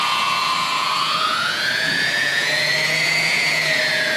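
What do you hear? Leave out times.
Four brushless motors of an S500 quadcopter, no propellers fitted, starting up and spinning at idle just after the APM 2.8 flight controller arms.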